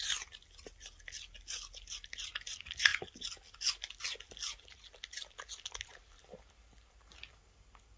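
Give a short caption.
Toy terrier chewing a piece of raw apple.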